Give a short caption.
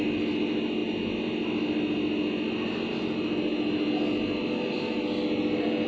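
A steady hum with several constant tones, unchanging throughout.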